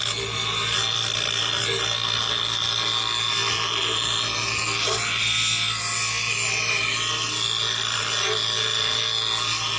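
Small electric grinder running with a steady motor hum while a steel garden-tool blade is held against the spinning wheel, giving a rasping grind that swells and fades as the blade is worked along to sharpen its edge.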